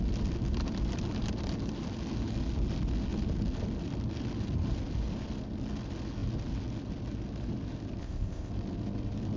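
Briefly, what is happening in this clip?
Mazda RX-8's twin-rotor rotary engine running while driving through torrential rain, with heavy rain hitting the car and tyres hissing through standing water.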